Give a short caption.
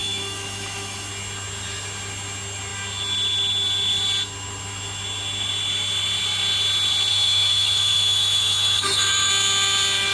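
CNC wood router spindle cutting wood: a steady high whine over the rasp of the cutter and a low hum.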